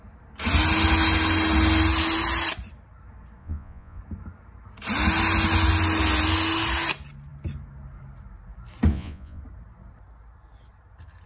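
Electric drill boring nail pilot holes through a wooden board into its feet: two runs of about two seconds each, the motor spinning up to a steady whine and cutting off. A single knock follows a couple of seconds after the second run.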